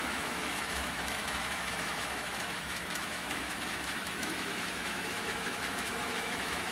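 HO scale model freight train rolling along the track: a steady whir and rumble of the cars' wheels on the rails, with light ticking.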